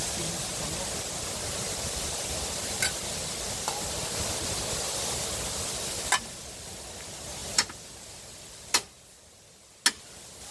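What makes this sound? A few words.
hammer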